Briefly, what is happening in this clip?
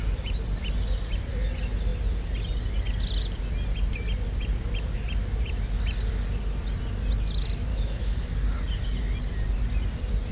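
Estuary marsh ambience: a steady low rumble under birds calling.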